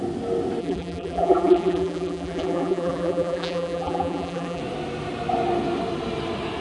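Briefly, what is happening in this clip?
Taipei Metro C371-type refurbished train running into an underground station and slowing: its motor tones slide down in pitch as it brakes, while a steady high whine and the overall rumble grow louder as it nears the platform.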